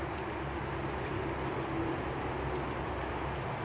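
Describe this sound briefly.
Steady low outdoor rumble and hum, like engine or traffic noise, holding an even level throughout with no clear handling sounds standing out.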